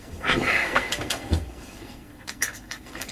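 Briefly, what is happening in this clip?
Clicks and handling noise of tools being picked up.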